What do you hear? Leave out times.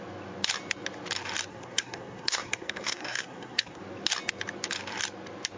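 Olympus OM-1 film SLR being wound and fired over and over.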